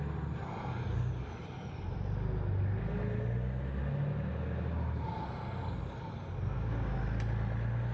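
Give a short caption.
Volvo FH16 520 truck's 16-litre straight-six diesel with an open exhaust pipe, heard from inside the cab, pulling away with the revs repeatedly rising and dropping back. A high turbo whistle rises and falls over the engine note.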